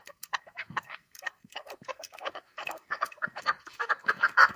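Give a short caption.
Chukar partridge calling.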